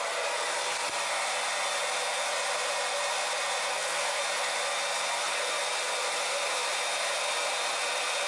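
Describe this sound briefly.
Small electric transfer pump running steadily, pushing propylene glycol antifreeze through the boiler's heating zones and back into a bucket to purge air from the system.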